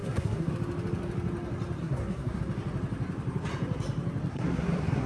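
Small engines of amusement-park go-karts idling and running with a steady, rapid putter.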